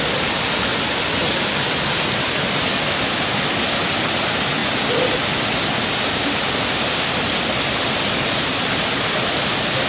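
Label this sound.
waterfall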